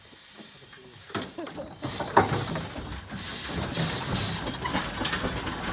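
Steam traction engine moving off under steam: loud bursts of steam hiss start about one and a half seconds in, with one sharp knock, then the engine keeps running steadily as it pulls away.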